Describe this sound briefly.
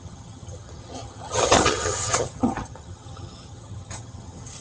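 Skincare containers being handled at a bathroom sink.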